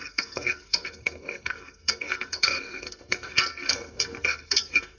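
Metal spoon stirring coriander seeds and whole spices as they dry-roast without oil in a pressure cooker: repeated quick scrapes and clinks against the metal pot.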